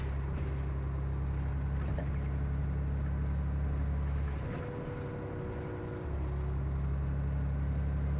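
Interior of a New Flyer D40i city bus under way: the Cummins ISL inline-six diesel runs with a loud, steady deep drone, mixed with road noise. A little past halfway the drone briefly drops away for about a second and a half, then comes back.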